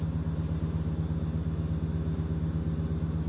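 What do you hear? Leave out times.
Steady low hum, like a running motor or fan, with a few faint taps.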